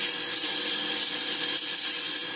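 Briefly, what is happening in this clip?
Sandpaper held by hand against a wooden baluster spinning on a wood lathe.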